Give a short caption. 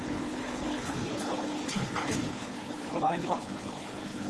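Press machine's motor humming steadily, with several short sharp metal knocks as the metal bowl and die parts are handled.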